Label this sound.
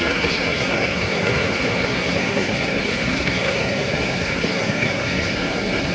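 water splashing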